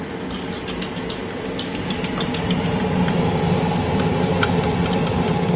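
Chopsticks clicking quickly against a ceramic bowl as eggs are beaten, then clinks of the bowl and utensils against a stainless steel pan as the eggs are poured in, over a steady low hum.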